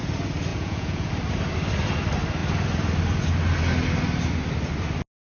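Steady road-traffic noise with a low engine rumble from passing vehicles. It cuts off abruptly about five seconds in.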